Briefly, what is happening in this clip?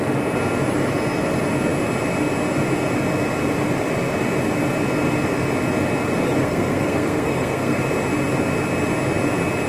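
CNC vibrating-knife cutting machine running as its oscillating blade cuts curves into drywall: a steady, even machine noise with a constant faint high whine.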